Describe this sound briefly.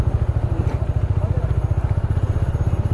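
Onboard sound of a Bajaj Dominar 400's single-cylinder engine running steadily at low road speed.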